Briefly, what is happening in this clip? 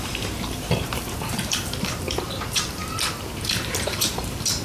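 People eating with their hands at a table: frequent small, irregular clinks and taps of fingers and a serving spoon on ceramic plates, with chewing.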